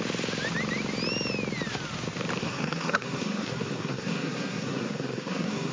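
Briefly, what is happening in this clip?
Domestic cat purring close up: a steady low rattling purr with fast, even pulses, the sound of a contented cat being cuddled.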